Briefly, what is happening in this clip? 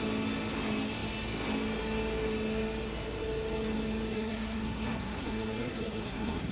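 Charcoal production-line machinery running: a steady machine hum over a low rumble.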